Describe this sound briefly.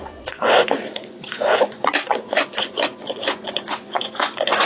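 Close-miked chewing of a spoonful of kimchi, cabbage and mixed-grain rice, with irregular wet crunches and bites.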